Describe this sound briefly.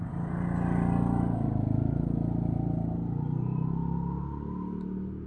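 A motorcycle engine passing by on the road.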